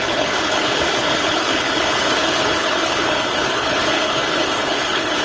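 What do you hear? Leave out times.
Handheld gas torch burning steadily with a constant hiss, its flame on a steel AK receiver to bring one spot up to cherry red for quenching.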